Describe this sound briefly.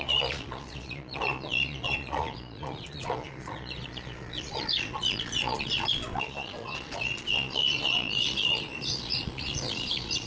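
Chickens clucking.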